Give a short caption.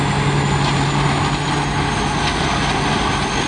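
Sakpatana rice combine harvester running steadily under load as it cuts and threshes rice, a constant low engine hum with a thin high whine that wavers slightly in pitch.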